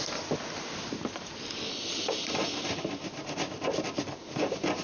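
Scattered small clicks and scratchy scraping of a screwdriver tip against a circuit board, working crusty residue off from between the components, growing busier about two seconds in.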